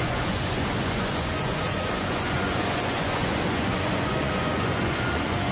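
Heavy, storm-tossed sea and wind: a loud, steady rush of noise without a break, with a few faint held tones underneath.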